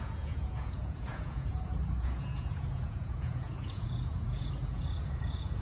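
Steady high-pitched chirring of crickets in the background, over a low rumble, with a few faint clicks.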